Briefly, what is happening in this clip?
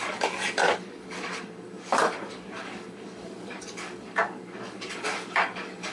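Screwdriver and small steel parts clicking, tapping and clinking against the underside of a 1914 Singer 127 sewing machine as its bottom mechanism is put back together. There is a string of light clicks.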